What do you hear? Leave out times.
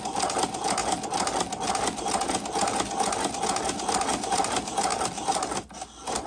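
Hand-cranked walking foot cobbler sewing machine stitching leather: a fast, even clatter of needle bar, walking foot and shuttle turned by its heavy flywheel.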